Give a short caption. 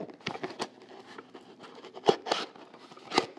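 A cardboard box being opened by hand: irregular rustling, scraping and tearing of cardboard and tape, broken by many sharp clicks and snaps.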